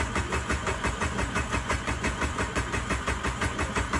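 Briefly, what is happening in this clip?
Jet ski engine turned over by its electric starter without firing.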